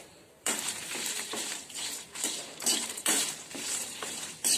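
A spatula scraping and stirring peanuts, dried red chillies, curry leaves, coriander seeds and cumin around a metal kadai as they roast, with the nuts and seeds rattling against the pan. It comes as a series of quick strokes starting about half a second in.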